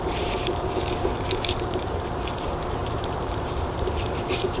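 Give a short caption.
Wilted lemongrass leaves rustling and crackling in the hands as they are folded and bound into bundles, a scatter of short dry crackles over a steady low hum.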